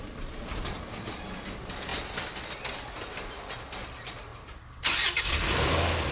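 Light clicks and knocks over a low rumble. Then, about four and a half seconds in, the 1981 Toyota Hilux pickup's engine is started and runs loudly.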